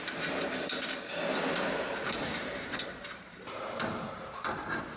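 A few light, separate metallic clicks and ticks, about five in all, of a bolt and nut being fitted by hand into a riveted aluminium bracket plate.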